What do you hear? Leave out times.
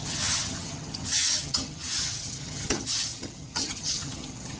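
A utensil stirring oyster mushrooms into boiling curry broth in a stainless steel pot.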